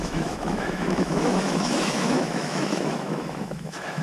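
Skis sliding over chopped-up snow, a steady hiss, with wind rushing over the microphone.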